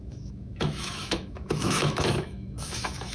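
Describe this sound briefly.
Sliding paper trimmer cutting a vellum sheet.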